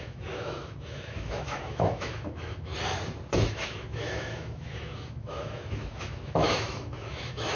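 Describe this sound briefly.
A man breathing hard from exertion.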